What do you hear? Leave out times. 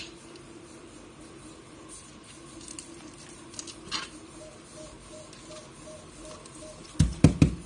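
Black plastic SMD tape holder modules being handled and fitted together on a table: scattered light clicks and taps.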